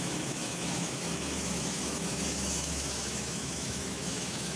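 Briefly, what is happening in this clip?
Meat, sausage slices and onion rings sizzling steadily on a hot Korean-style grill plate over a portable gas stove.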